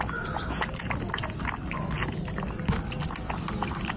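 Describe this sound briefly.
Puppy lapping and eating soft food from a plastic bowl: a fast, irregular run of small wet licks and smacks.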